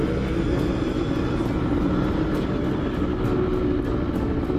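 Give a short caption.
Sherco X-Ride 290 two-stroke trail motorcycle engine running steadily while riding.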